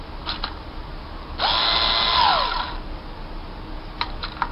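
Small cordless screwdriver with a revolver bit magazine running briefly, its motor spinning up to a steady whine for about a second and winding down. A couple of sharp plastic clicks come before the run and a quick series of clicks near the end as the tool is handled.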